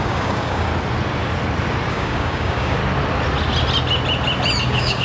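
Steady noise of a Beechjet 400A business jet's twin turbofan engines as it climbs away after takeoff. From about three and a half seconds in, a bird calls in a fast series of high chirps over it.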